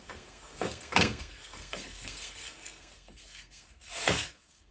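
A few short rustles and soft bumps of a person moving about in a dark room, with the clearest near a second in and near four seconds in.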